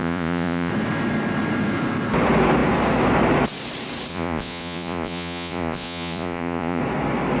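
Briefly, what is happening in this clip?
Gravity-feed paint spray gun spraying red base coat onto a spray-out card.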